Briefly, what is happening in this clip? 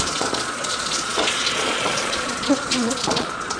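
Garden hose spraying a fine mist of water over horses' wet coats: a steady hiss of spray with many small spatters.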